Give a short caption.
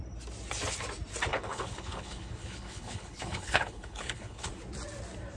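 Sheet of thick parchment-style paper rustling and crackling as it is handled and set aside.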